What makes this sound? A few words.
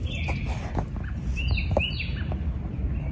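bird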